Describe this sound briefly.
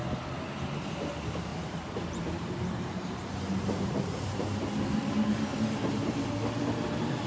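Sydney Trains B-set (Waratah Series 2) electric train at the platform.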